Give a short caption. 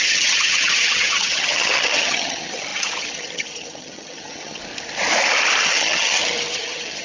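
Small sea waves washing in over a pebble beach. The hiss of the water swells and fades.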